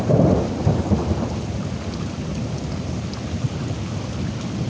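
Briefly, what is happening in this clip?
Heavy rain falling steadily.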